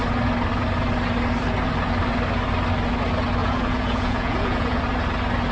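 Scania tow truck's diesel engine idling steadily, a low even rumble with a held hum.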